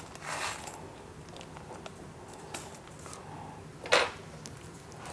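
A hand crimping tool being handled while a contact is loaded into it: faint soft rustles and knocks, then one sharp click about four seconds in.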